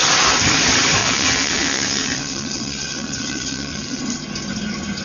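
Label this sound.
shower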